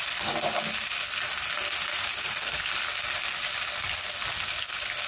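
An egg frying in a pan: a steady, fine sizzle with many small crackles.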